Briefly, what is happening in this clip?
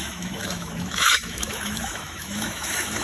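Muddy water sloshing and lapping as elephants roll and wallow in a shallow pond, with a few louder splashes.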